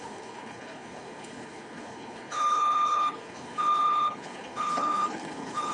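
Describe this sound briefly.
Fire department paramedic ambulance's back-up alarm beeping as it reverses.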